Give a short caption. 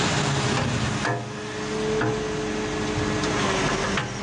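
Wheeled excavator working.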